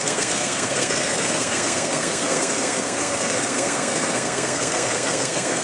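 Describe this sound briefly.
Wright R-1820 Cyclone radial engine on a B-17 bomber running steadily at idle, an even, unbroken mechanical drone with a strong hiss.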